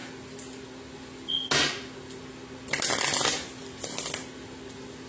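A deck of tarot cards being shuffled by hand in four short bursts: a brief one at the start, one just before one and a half seconds in, the longest around two and a half seconds in, and a shorter one soon after.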